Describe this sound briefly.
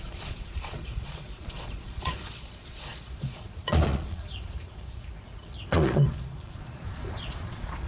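Chef's knife and zucchini knocking on a thick wooden cutting board as the zucchini ends are trimmed off.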